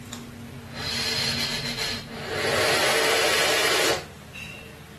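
A puff drawn through a Wotofo Troll dripper atomizer on a vape mod: a hiss of air pulled through the atomizer, faint at first, then louder for just under two seconds, cutting off sharply.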